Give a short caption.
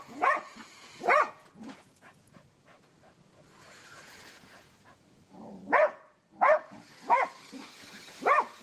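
A dog barking at a remote-control toy truck it is chasing.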